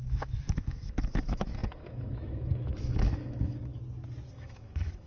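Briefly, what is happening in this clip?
Knocks, clicks and scrapes of a rock climber moving and handling gear, over a low rumble on the microphone.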